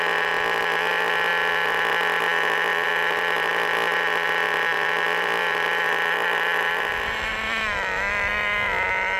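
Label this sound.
nitro RC engine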